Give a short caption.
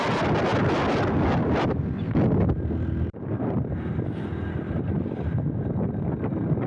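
Wind rushing over the microphone of a camera on a moving motorcycle, with the motorcycle's engine running underneath.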